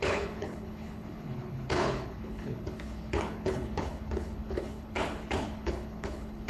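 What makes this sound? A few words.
clicks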